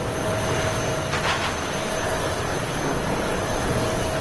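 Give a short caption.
Boeing 737-800's CFM56-7B turbofan engines at takeoff thrust through the takeoff roll and lift-off.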